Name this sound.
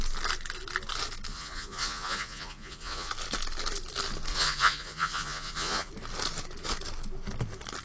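plastic wrapper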